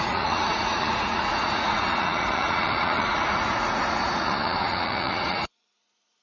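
Corded heat gun running, its fan blowing a steady hiss of hot air over the opened headlight housing to soften it for reassembly; the sound cuts off abruptly near the end.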